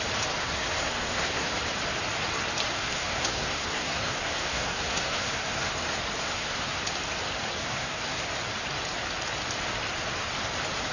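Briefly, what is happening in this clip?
Steady rain falling, an even hiss with scattered sharper drop ticks.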